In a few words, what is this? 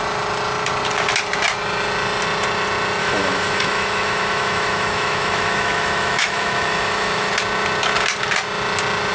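clicks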